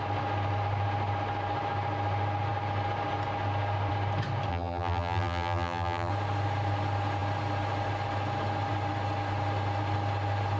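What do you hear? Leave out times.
Harrison L5 metalworking lathe running steadily while taking a turning pass along a bar, with a constant low hum and a steady high whine.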